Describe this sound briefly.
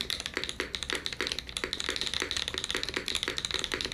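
Fast, continuous typing on a Bulwark custom mechanical keyboard with Mode Obscura switches in an aluminium plate, SkiiData keycaps and bottom silicone dampening fitted: a dense stream of keystroke clacks.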